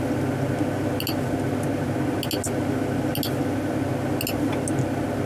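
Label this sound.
computer mouse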